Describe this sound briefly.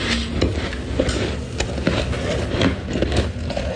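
Metal spoon scraping and crunching through thick, snow-like frost buildup on a freezer's walls, in a run of short, uneven strokes.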